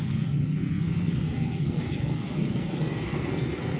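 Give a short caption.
Motorcycles and cars moving off across the railway tracks, many small engines running and revving together in a steady low drone.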